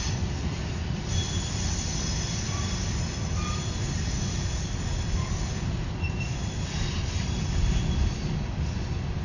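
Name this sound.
freight train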